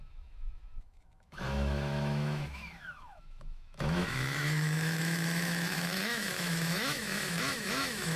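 Traxxas Nitro 4-Tec RC car's small two-stroke glow (nitro) engine being started. A couple of seconds of a lower cranking sound come first. The engine catches about three and a half seconds in, runs at a high steady buzz, then is revved in repeated short blips.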